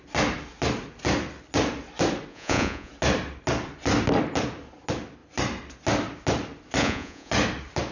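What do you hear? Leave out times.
Boxing gloves punching a water-filled free-standing floor punching bag on a spring stem.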